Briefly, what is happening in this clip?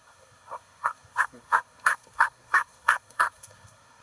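Turkey calling in loud, short notes that each drop in pitch: a few scattered notes.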